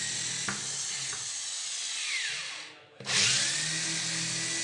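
Small handheld electric drill, fitted with a homemade bit made from a hammered-flat 3-inch nail, boring a handle hole through a glossy laminate cabinet panel. The motor winds down and stops about two and a half seconds in, then spins up again with a rising whine and keeps drilling.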